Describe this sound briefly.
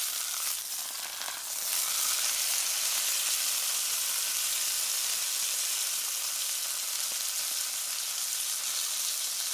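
Wagyu ribeye steak sizzling in hot fat in a cast-iron skillet.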